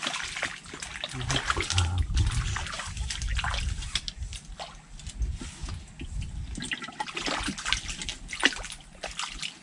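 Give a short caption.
Water splashing and sloshing in irregular bursts as a hooked striped snakehead thrashes at the surface of a pond.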